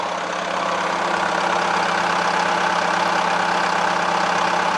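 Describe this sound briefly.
2017 Isuzu D-Max's 3.0-litre four-cylinder turbo-diesel idling steadily with the bonnet open.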